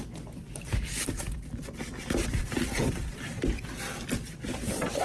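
A cardboard box being handled and worked at by hand, with a few scattered sharp knocks and light rustling of the cardboard.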